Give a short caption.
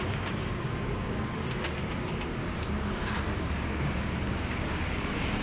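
Steady low engine rumble, like a vehicle idling.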